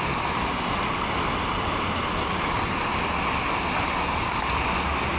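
Water cascading down a fountain's waterfall and splashing into its pool: a steady, even rush.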